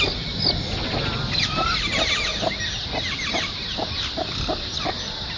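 Ten-day-old Aseel chicks peeping: many short, high, downward-sliding cheeps in quick succession, over a steady high hiss.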